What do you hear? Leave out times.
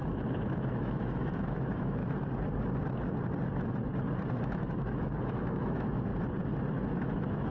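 Longboard's urethane wheels rolling over city pavement: a steady, low rumble of road noise.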